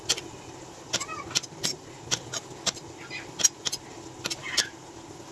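Kitchen knife slicing button mushrooms on a plastic cutting board: the blade knocks the board in sharp, irregular taps, about two a second.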